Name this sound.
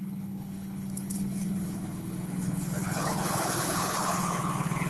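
motor vehicle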